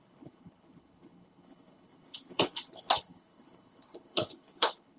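A string of faint, sharp computer keyboard and mouse clicks, starting about two seconds in, as code is edited and saved on a PC.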